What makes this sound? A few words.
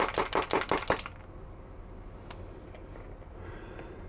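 clicking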